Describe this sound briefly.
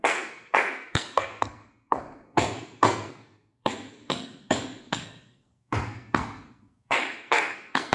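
Tap shoes striking a hard floor in a tap combination: quick irregular clusters of sharp heel and ball taps and shuffles, phrased in short runs with brief pauses between them.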